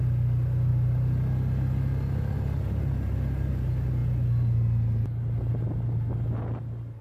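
An ATV's engine runs at low road speed with a steady low hum. It eases off about four and a half seconds in and drops further near the end as the machine slows.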